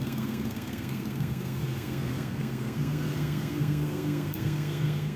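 Steady low hum of a motor vehicle engine running in the background, swelling a little around the middle. A few faint light clicks come near the end.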